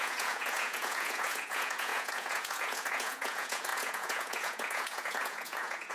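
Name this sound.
applause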